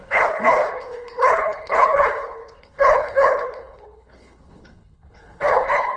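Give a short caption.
A dog barking repeatedly in short single and double barks.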